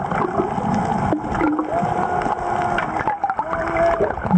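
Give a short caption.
Sound recorded underwater.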